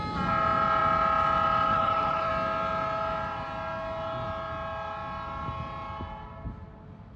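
Diesel locomotive air horn sounding one long, steady multi-note chord for about six and a half seconds, loudest at first, then stopping, over the low rumble of the freight train.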